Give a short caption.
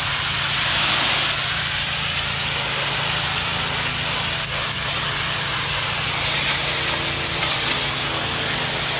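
A pressure washer's petrol engine running steadily, with the hiss of the high-pressure water jet spraying the brick.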